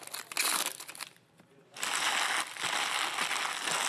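Trading-card pack wrappers being crumpled by hand, close to the microphone: sharp crackles in the first second, then a dense, loud run of crinkling from about two seconds in.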